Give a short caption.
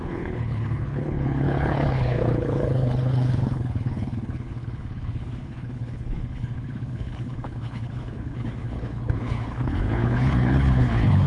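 Dirt bike engines close by: the orange KTM 450SX's single-cylinder four-stroke running steadily near the microphone while other trail bikes ride up and rev past.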